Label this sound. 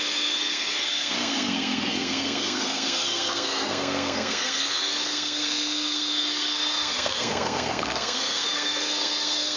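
snow thrower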